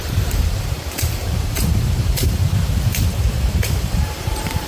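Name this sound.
clicks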